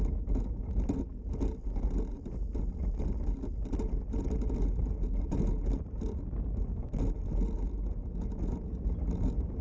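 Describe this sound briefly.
Wind buffeting the microphone over the low rumble of a small vehicle rolling along pavement, a steady rumble with constant rapid flutter.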